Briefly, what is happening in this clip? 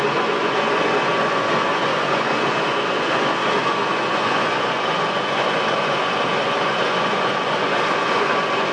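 VDF Böhringer centre lathe running with no cut being taken: a steady mechanical drone with a constant whine from the geared headstock.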